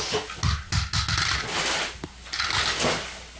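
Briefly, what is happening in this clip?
Irregular knocks, clicks and short rattling clatters of toys being handled and set down.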